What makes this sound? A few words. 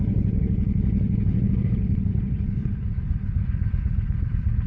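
motorcycle engine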